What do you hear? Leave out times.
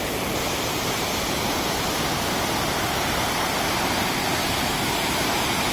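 Heavy flow of water pouring through the open spillway gates of a masonry dam and churning white in the basin below, a steady, unbroken rushing: the dam's reservoir is full and spilling.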